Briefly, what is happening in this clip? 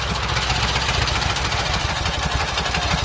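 Harley-Davidson XA's air-cooled flathead opposed-twin engine idling steadily, with a fast, even firing beat.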